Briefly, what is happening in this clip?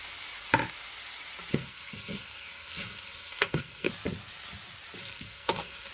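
Corned beef and chopped herbs sizzling in hot vegetable oil in a pot, with a utensil knocking and scraping against the pot in irregular sharp taps as it is stirred in.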